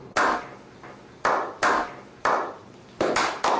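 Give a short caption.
Slow clap by a small group of people.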